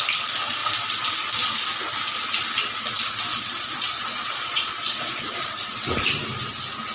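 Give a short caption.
Hot oil sizzling and crackling steadily as boiled potatoes shallow-fry in a steel kadai.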